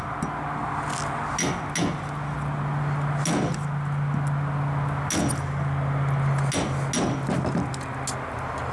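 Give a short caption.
A hammer knocking on the back of a hatchet to drive the blade through a snapping turtle's ribs alongside the backbone, freeing the back meat.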